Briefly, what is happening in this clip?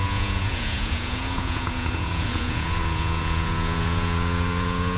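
Race-prepared Monkey-style minibike engine at full throttle on track, pitch climbing steadily as it accelerates, dropping sharply at gear changes and dipping briefly several times as it slows into corners, over a constant rush of wind.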